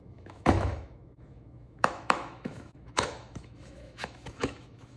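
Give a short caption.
Handling noise from unboxing and handling a clear plastic cassette and cassette deck: a dozen or so sharp separate clicks and knocks of plastic and cardboard.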